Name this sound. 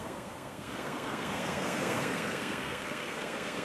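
ocean waves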